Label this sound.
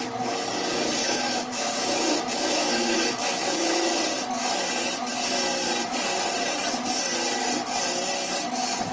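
wood lathe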